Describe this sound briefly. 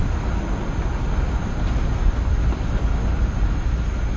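A vehicle driving over a grassy field track.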